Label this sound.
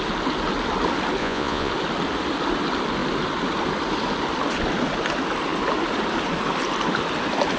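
stream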